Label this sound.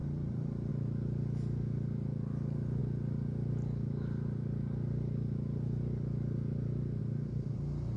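engine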